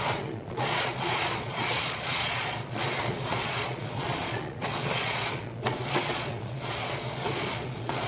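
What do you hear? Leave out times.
Plastic party cups sliding and scraping fast across a wooden tabletop as they are shuffled, a continuous rubbing broken by a few brief pauses.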